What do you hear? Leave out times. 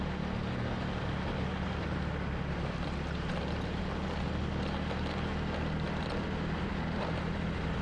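Yamaha automatic scooter's small single-cylinder engine running steadily at riding speed, heard from the rider's seat, with wind noise on the microphone.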